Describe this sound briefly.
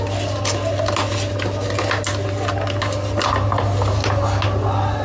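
Plastic tomato ketchup pouch crinkling, with scattered sharp clicks as it is handled and its cap is opened, over a steady low hum.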